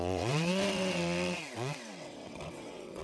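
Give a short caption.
Stihl Magnum chainsaw cutting into a large tree trunk, the engine speed rising and falling over and over as the bar works through the wood.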